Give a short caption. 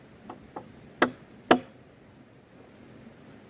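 Hand-tool blows on bamboo.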